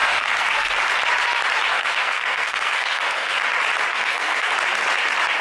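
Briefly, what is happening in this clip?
Audience applauding steadily and densely.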